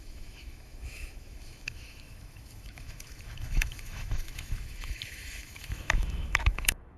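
Surf whitewater rushing and fizzing around a kayak, with wind buffeting the camera microphone as a low rumble. Several sharp knocks come about halfway and again near the end, and the sound cuts off suddenly just before the end.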